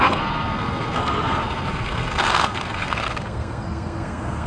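Steady roadside traffic noise with two brief hisses, one right at the start and one about two and a half seconds in, growing a little louder near the end as a car approaches.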